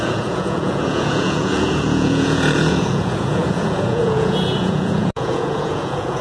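A vehicle engine running steadily, with a momentary dropout a little over five seconds in.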